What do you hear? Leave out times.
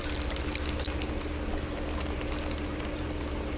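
Steady low hum and crackly hiss of a running aquarium setup.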